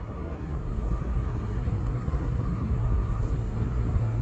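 Low, steady rumble of approaching diesel freight locomotives, growing slowly louder.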